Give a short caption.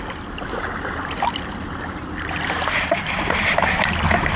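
Shallow lake water splashing and sloshing with scattered knocks and clicks as a freshly caught pike is handled and released at the shore.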